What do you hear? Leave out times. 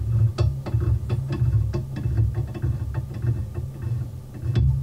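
The angle-adjustment knob on a KosiM Pro knife sharpener being turned by hand, raising the guide rod's pivot to a steeper sharpening angle: a string of light, irregular mechanical clicks and ticks over a low handling rumble.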